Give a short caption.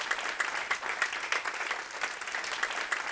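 Audience applauding.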